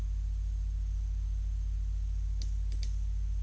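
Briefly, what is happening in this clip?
Steady low electrical hum picked up by the recording.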